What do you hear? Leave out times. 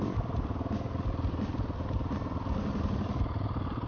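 Yamaha WR dirt bike engine running under way, heard close from a camera on the bike.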